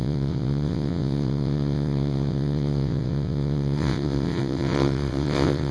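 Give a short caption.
Hot rod's engine idling steadily.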